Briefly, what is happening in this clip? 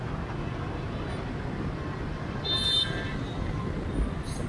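Motorbike traffic running steadily.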